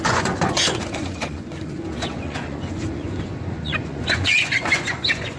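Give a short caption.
Aseel chickens clucking and squawking in short, repeated calls.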